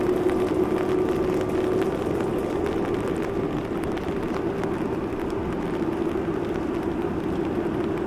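Steady rain, with raindrops ticking on an umbrella held overhead. A steady low hum sounds alongside and stops about two seconds in.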